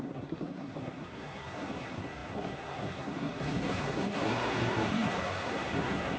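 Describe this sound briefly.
1956 Mercedes-Benz 190SL's four-cylinder engine running as the roadster drives past and moves off at low speed, in several takes joined by abrupt cuts.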